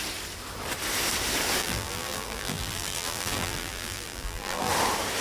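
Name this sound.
rake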